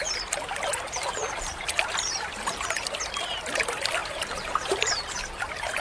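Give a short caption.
A colony of white-eyes (pleci) chattering together: a dense, continuous twitter of many overlapping short chirps and harsh 'ngrik' calls from birds packed in an aviary.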